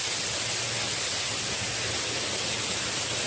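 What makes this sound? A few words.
wind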